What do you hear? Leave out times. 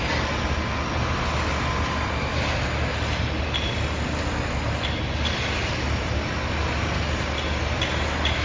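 Steady drone of a running engine mixed with street traffic noise.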